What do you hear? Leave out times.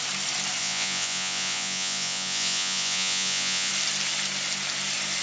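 Seasoned raw fish fillets sizzling steadily as they pan-fry in hot oil in a frying pan.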